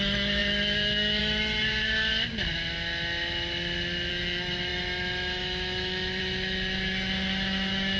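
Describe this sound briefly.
Spec Racer Ford Gen3's four-cylinder engine at full throttle, heard from the cockpit: revs climb in third gear.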